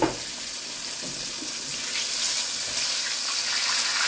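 Snapper pieces deep-frying in hot oil in a pot: a steady sizzle that grows louder from about two seconds in, as a fried piece is lifted out with tongs. A short knock about a fifth of a second in.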